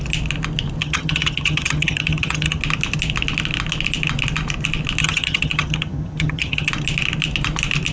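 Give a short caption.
Continuous fast typing on a Monokei Kei R2 mechanical keyboard with stock KTT Strawberry V2 linear switches on a polypropylene plate, under dye-sub keycaps.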